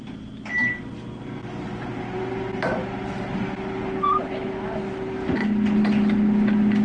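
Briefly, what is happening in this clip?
Milk poured from a glass bottle into a steel insulated bottle of iced coffee, with a few clicks of glass against the rim over a steady hum.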